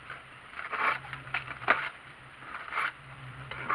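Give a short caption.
Steel plastering trowel scraping and tapping against a hawk and wet render while a window reveal is plastered: an irregular string of sharp clicks and short scrapes.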